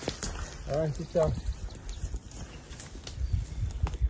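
A short voice sound about a second in, among scattered soft clicks and rustling close to the microphone, with low thuds near the end.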